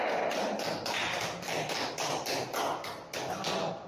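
Table tennis ball tapped in a steady series of light, sharp clicks, about three to four a second, growing slightly softer toward the end.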